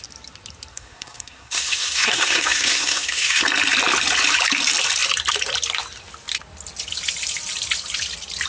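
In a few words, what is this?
water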